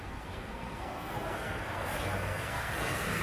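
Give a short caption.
City street traffic: cars running past on the road beside the pavement.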